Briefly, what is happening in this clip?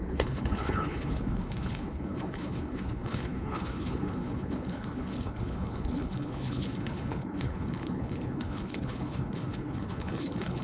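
Crinkling and rustling of the wrapping as it is peeled off a small gimbal tripod.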